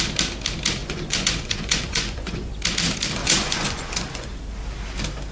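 Manual typewriter being typed on: an irregular run of sharp key clacks that thins out near the end.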